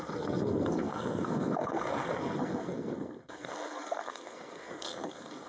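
Water swishing and splashing around a canoe as it is paddled. The sound drops suddenly about three and a half seconds in to quieter water lapping.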